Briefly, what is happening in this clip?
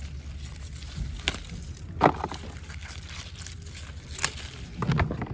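Peppers being picked by hand from the plants: scattered sharp snaps of stems breaking.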